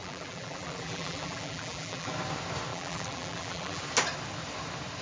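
A steady hiss with a fine crackling texture, and one sharp click about four seconds in.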